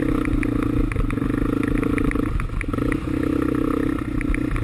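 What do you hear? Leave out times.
Honda 400EX's single-cylinder four-stroke engine running as the ATV is ridden, the engine note dropping and picking up again several times as the throttle is eased and reopened.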